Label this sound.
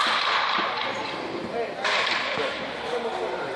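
baseball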